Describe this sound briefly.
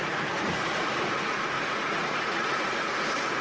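Steady hiss and drone heard from inside a pickup truck's cab as it creeps along in heavy rain: the engine running low, with the hiss of rain and tyres on the wet road.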